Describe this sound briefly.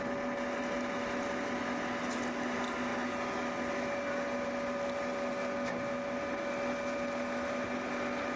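Ferry's mooring-deck winch machinery.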